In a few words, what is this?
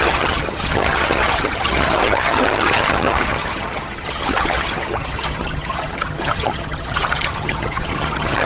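sea waves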